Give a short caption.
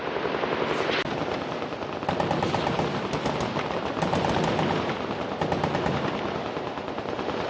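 Many machine guns firing at once in continuous, overlapping automatic bursts.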